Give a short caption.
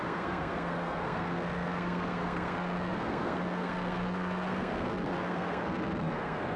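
Electric motor and propeller of a ParkZone F4U Corsair RC plane in flight, heard from its onboard camera: a steady low hum under loud wind rush on the microphone. The hum's pitch steps up and down.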